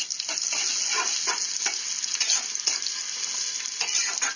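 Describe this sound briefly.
Sliced onion, garlic and green chillies sizzling in hot oil in a kadai. A metal spatula stirs them, scraping and knocking against the pan again and again.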